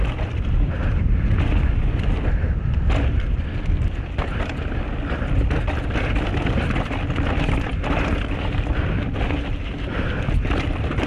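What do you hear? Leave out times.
A 2021 Canyon Sender CFR downhill mountain bike descending fast, its tyres rolling and crunching over dry dirt, rocks and leaf litter, with frequent short knocks and rattles as it hits rocks. Wind rumbles on the bike-mounted microphone throughout.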